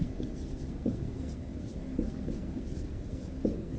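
Dry-erase marker writing a word on a whiteboard: a string of faint, short strokes of the felt tip rubbing across the board.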